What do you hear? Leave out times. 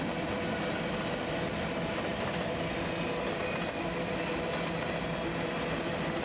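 Freight train cars rolling steadily past, steel wheels on rail giving a continuous rumble with thin steady squealing tones over it.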